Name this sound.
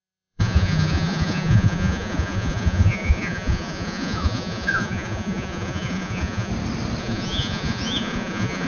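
birds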